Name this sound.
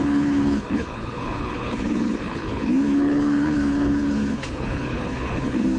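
dirt bike engine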